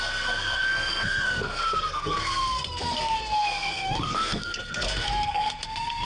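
Police car siren wailing, each cycle jumping up quickly and then sliding slowly down in pitch. It breaks off about five seconds in, comes back briefly, and fades out near the end, with a few short knocks underneath.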